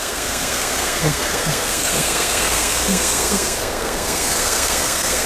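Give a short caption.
Creek water rushing steadily, an even watery noise.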